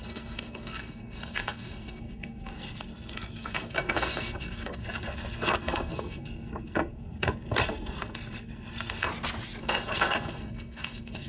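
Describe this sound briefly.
Pages of a handmade junk journal being turned one after another by hand.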